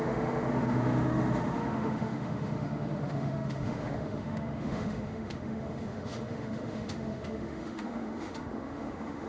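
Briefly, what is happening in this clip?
Mercedes-Benz Citaro Facelift city bus idling while standing still.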